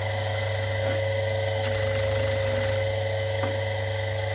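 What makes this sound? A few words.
polishing motor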